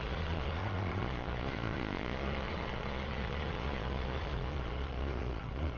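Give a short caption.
Motorcycle engine running under way on a rough trail, its pitch rising and falling with the throttle, over a steady rush of wind and road noise.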